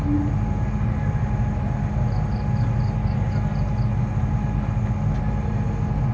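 Steady low hum and rumble with a faint steady whine, and a short run of faint high chirps, about five a second, in the middle.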